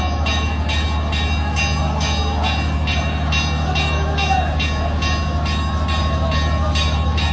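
Large diesel engine on a river launch running steadily: a constant low drone with an even chugging beat about three times a second.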